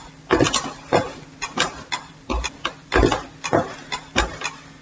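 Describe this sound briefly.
A metronome ticking steadily to set the stepping pace, mixed with sneaker footfalls stepping up onto and down off a wooden bench.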